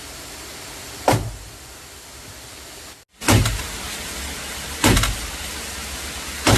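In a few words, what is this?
wood striking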